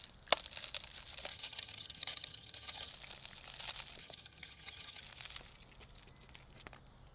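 Plastic zip-top bag crinkling as it is handled, with one sharp click about half a second in; the crinkling fades over the last two seconds.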